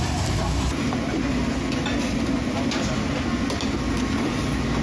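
Cooking noise at a food stall's griddle: a steady sizzling hiss with a few sharp clicks of metal utensils.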